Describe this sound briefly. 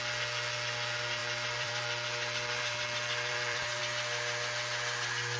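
American Flyer 290 toy steam locomotive's freshly serviced electric motor and gearing running steadily with the drivers spinning freely off the track, over a steady electrical hum.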